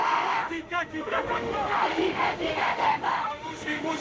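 A group of young men and women shouting a chant together, many voices at once and loud.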